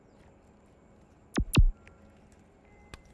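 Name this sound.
knock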